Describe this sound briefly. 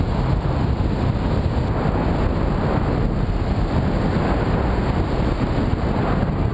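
Steady rushing wind noise on the microphone of a camera mounted on a flying RC plane, even and unbroken.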